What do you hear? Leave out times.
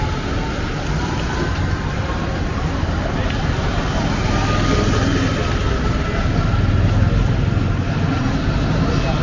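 Town street ambience.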